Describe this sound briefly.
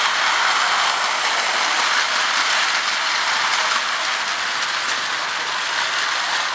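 Marx 897 prewar lithographed tinplate toy steam locomotive running with its cars on the track: a steady rattling whir of the gear mechanism and wheels. It swells and fades slightly as the train moves around the layout.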